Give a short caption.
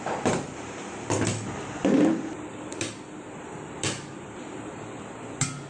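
Steel serving ladle clinking and knocking against plates and steel bowls while rice and dal are served.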